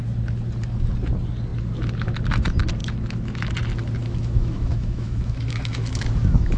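Several cats eating dry cat food from a plastic tub: quick bursts of small crunching clicks, thickest about two seconds in and again near the end, over a steady low hum.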